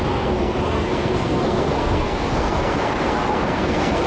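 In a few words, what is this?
ocean waves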